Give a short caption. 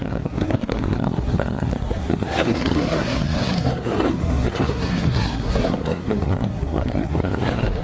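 Heavy wind rushing over a camera microphone on a KTM motorcycle at highway speed, about 100 km/h, with the bike's engine running steadily underneath.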